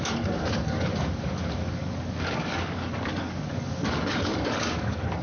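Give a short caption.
JCB tracked excavator running while its bucket digs and scrapes into a loose rock slope, with broken stones clattering and tumbling down in irregular knocks over a steady engine hum.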